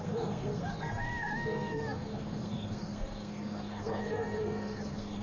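A rooster crowing twice, each crow about a second long, over faint chirping of small birds.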